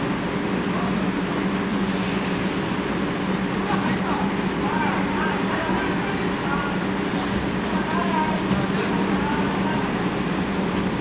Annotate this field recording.
Seoul Express Bus Terminal, Riding Platform, Bus Arrival